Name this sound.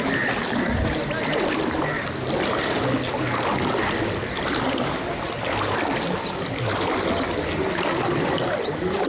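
water splashing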